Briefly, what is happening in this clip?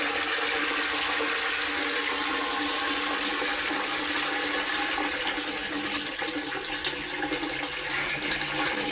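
INAX flush-valve Japanese squat toilet flushing.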